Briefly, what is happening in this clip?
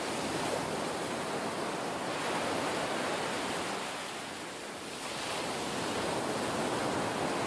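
Ocean surf.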